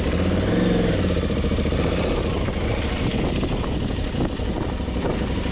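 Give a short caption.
Aprilia Tuareg 660's parallel-twin engine running while the bike is ridden.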